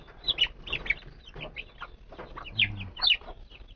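Silkie chicks peeping: a quick string of short, high chirps, each dropping in pitch, loudest about three seconds in.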